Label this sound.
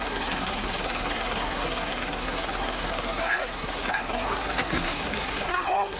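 engine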